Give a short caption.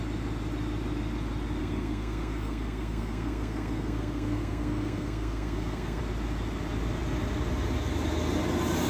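Regional train standing at the platform with its engine idling, a steady hum with a held mid tone.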